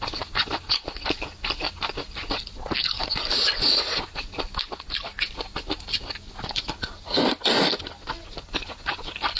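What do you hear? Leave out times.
Close-miked eating sounds: wet chewing and mouth clicks from a person eating soft food from a spicy stew. There are a few louder slurps spread through, one as a wide noodle-like piece is sucked in from the chopsticks.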